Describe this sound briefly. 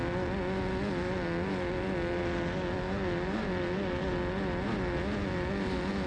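Formula 2500 racing hydroplane's engine running hard at a steady high speed, heard from on board, with rushing wind and water noise. The engine pitch wavers slightly as the boat rides the chop.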